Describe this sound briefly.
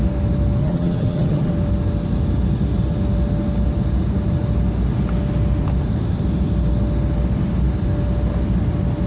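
Steady cabin noise of a jet airliner in flight: engine and airflow noise heaviest in the low range, with one constant hum-like tone above it.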